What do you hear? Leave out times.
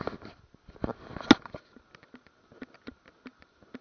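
Footsteps crunching through dry leaves and undergrowth, a quick irregular run of clicks and crackles.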